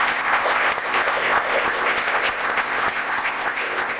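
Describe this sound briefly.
Audience applauding.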